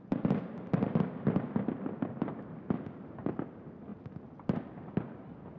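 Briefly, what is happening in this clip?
A fireworks display.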